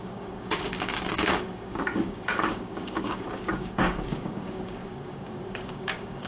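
Tarot cards being handled on a table: a few short papery rustles and light clicks, with one sharp tap about three and a half seconds in.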